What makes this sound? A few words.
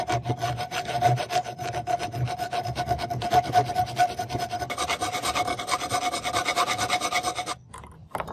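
file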